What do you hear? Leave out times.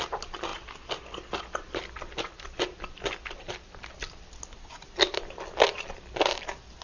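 Close-up chewing and crunching of crisp radish salad and braised kimchi with pork.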